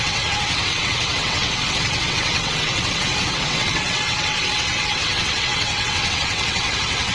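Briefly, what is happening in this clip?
Band sawmill running steadily: its drive engine with an even low pulse under a constant hiss, level throughout.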